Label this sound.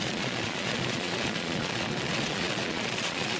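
rain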